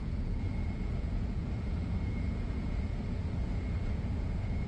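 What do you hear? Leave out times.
Cabin noise of a Boeing 767 taxiing: a steady low rumble of the engines and airframe with a faint high steady tone.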